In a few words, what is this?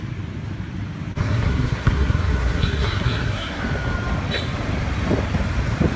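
motorbike traffic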